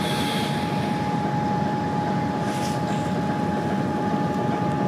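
Diesel locomotive engine running steadily: a low rumble with a constant whine over it.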